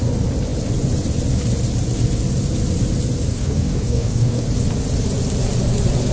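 Strong wind buffeting the microphone: a steady low rumble, with a high hiss of wind in the trees and leaves.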